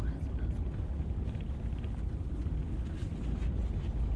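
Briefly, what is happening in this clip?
Steady low road and engine rumble of a Mercedes-Benz car driving, heard from inside its cabin.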